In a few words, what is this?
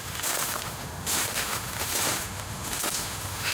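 footsteps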